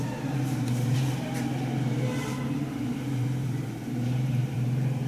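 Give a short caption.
A steady low mechanical hum, like a motor or engine running, that dips briefly a couple of times.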